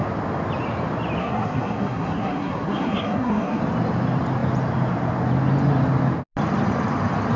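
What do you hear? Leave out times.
Eastern chipmunk giving soft clucking alarm calls over a steady hiss of background noise.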